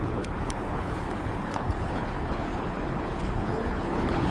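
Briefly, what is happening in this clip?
London Underground Central Line 1992 Stock train moving slowly at a station platform.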